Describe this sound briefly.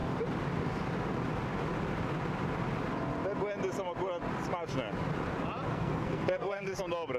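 Inside the cabin of a BMW M3 on the move: the V8 engine and tyre and road noise run steadily at a constant level.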